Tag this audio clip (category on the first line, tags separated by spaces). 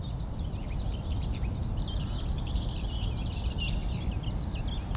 Soundscapes > Nature
ambience birds field recording nature